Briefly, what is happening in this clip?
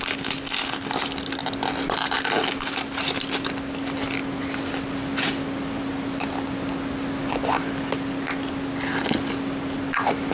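Packaging being opened by hand.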